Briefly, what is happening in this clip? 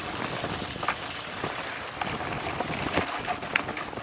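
Wind buffeting the microphone of a camera mounted on a mountain bike riding down a dirt trail, with frequent short knocks and rattles as the bike goes over bumps.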